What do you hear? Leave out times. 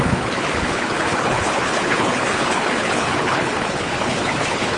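Steady rain falling, an even hiss with scattered louder drop ticks.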